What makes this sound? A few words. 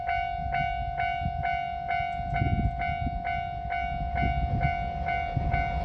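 railroad crossing bell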